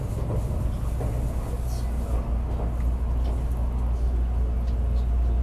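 Steady low rumble and hiss of a Tokaido Shinkansen train running at speed, heard from inside a passenger car.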